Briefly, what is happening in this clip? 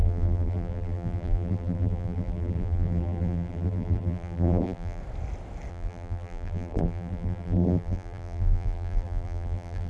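Wind rumbling over the microphone of a camera riding on a moving bicycle, steady throughout.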